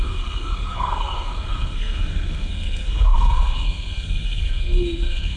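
Wildlife ambience: falling animal calls about every two seconds over a steady, rapidly pulsing insect-like chorus and a low rumble, which swells about three seconds in. Near the end a steady low tone comes in.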